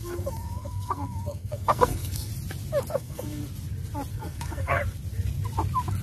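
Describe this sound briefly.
Several hens clucking around close by: short overlapping calls throughout, with a few sharp crackles of fresh baby corn husks being peeled.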